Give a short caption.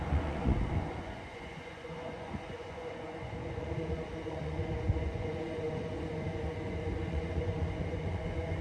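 c2c electric multiple-unit passenger train passing close by on the rails: a rumble that builds as it approaches.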